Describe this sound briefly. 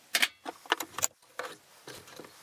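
A power saw with a long flat blade cutting through the old wooden handle at a hammer head.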